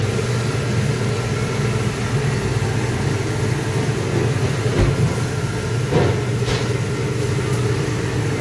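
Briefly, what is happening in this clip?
Steady low mechanical hum, like a fan or ventilation unit running, with a few faint clicks and knocks of utensils or trays.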